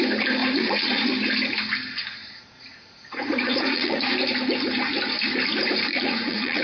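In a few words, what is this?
water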